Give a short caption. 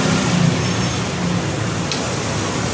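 Steady background din with a low hum and a few light clicks scattered through it.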